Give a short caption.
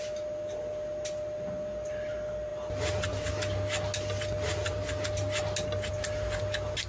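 Scissors snipping through hair again and again.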